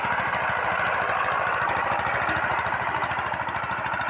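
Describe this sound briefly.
Single-cylinder diesel engine of a two-wheel power tiller running with a rapid knocking chug while pulling a ladder leveller over tilled soil. The level swells and dips a few times.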